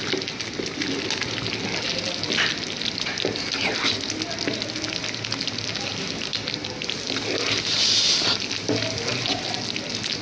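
Spatula stirring a thick, simmering spinach gravy with corn and paneer in a pan: wet bubbling and sizzling with scattered clicks of the spatula against the pan, and a short louder hiss about seven and a half seconds in.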